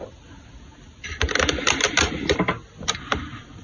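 A quick run of light clicks and taps starting about a second in, followed by two single clicks near the end, from hand handling around the circuit board.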